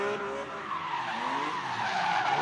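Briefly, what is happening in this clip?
BMW E30 drift cars' engines revving, the pitch climbing and dropping again and again as the throttle is worked, with tyres squealing and skidding through the slides.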